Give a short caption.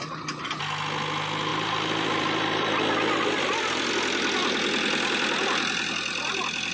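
JCB 3DX backhoe loader's diesel engine running.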